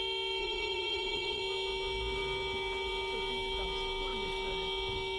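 A car horn held down in one long, steady blast.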